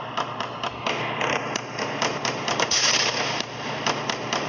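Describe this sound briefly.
Irregular crackling and clicking noise over a faint hiss.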